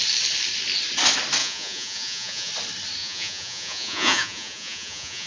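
A bull snorting in short breathy bursts, about three of them, the last near the end, over a steady high hiss.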